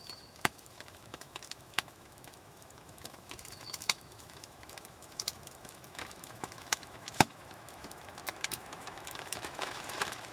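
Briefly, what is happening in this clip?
Small campfire crackling.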